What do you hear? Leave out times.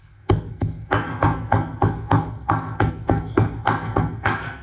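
Steel meat cleaver chopping raw pork on a wooden cutting board, mincing it by hand.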